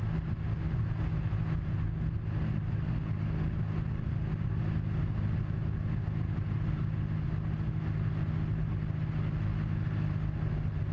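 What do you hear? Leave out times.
A vehicle engine running steadily while riding.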